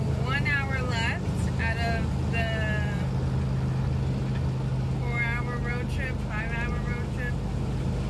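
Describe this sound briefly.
Engine and road noise inside the cab of a moving box truck: a steady low drone, with a person's voice over it at times.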